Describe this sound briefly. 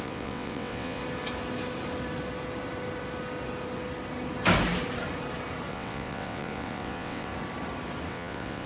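Horizontal hydraulic baler running.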